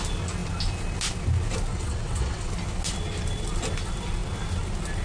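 Besan pakoras frying in a shallow layer of hot mustard oil in an iron kadhai: a faint steady sizzle with a few sharp oil pops, the loudest about a second in and another about two and a half seconds in.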